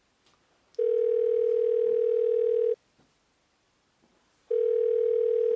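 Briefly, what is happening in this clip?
Telephone ringback tone on an outgoing call.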